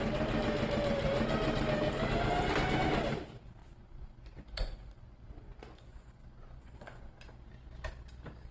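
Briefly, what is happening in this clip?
Domestic electric sewing machine stitching a seam through two layers of cotton lining fabric. It runs in three bursts.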